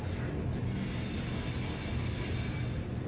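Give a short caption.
Freight train of CSX coal hopper cars rolling past a grade crossing: a steady rumble of steel wheels on rail.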